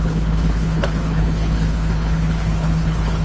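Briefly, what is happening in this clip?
Kubota compact tractor's diesel engine running steadily, with a few faint knocks.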